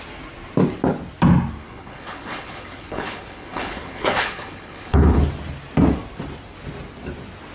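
Wooden slatted floor grate being handled and set down in a canoe hull: a series of sharp wooden knocks, three quick ones about half a second in and two more, the loudest, past the middle, with fainter handling noises between.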